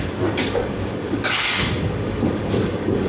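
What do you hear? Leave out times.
Two short bursts of hiss.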